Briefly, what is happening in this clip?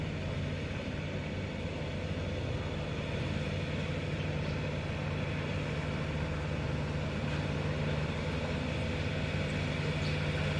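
John Deere utility tractor's diesel engine working steadily under load while pulling a weight-transfer sled, growing louder as it nears.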